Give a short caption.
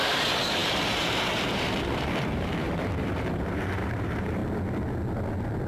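Jet engine roar of an F-22 Raptor fighter that has just passed overhead.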